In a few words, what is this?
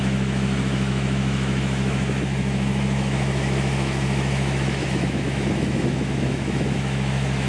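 car engine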